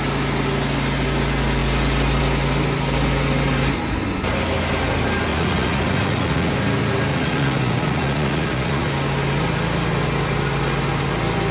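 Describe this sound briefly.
Woodland Mills HM122 portable bandsaw mill running steadily on its gas engine as its band blade saws a board off a squared cant.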